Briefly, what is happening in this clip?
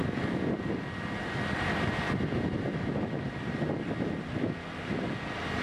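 Truck diesel engine running at raised revs to power a loader crane's hydraulics while it hoists a heavy load.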